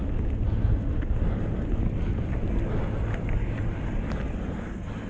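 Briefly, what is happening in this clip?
Retro Norco Bush Pilot mountain bike rolling over a rough trail.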